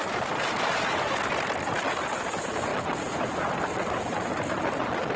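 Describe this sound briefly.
Steady wind rush over a phone microphone on a moving chopper motorcycle at highway speed, with the bike's engine and road noise under it.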